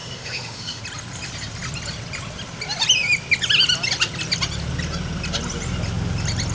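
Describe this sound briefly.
Pack of African wild dogs twittering.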